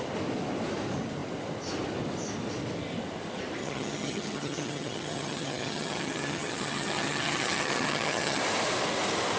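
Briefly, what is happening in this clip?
Fukuyama Rail Express container freight train passing.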